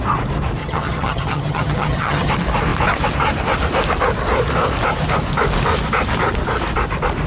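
A bird dog panting in quick, faint puffs, about three a second.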